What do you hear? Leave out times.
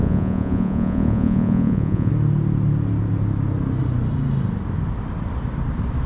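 City street traffic: a steady low rumble of cars and other vehicles passing.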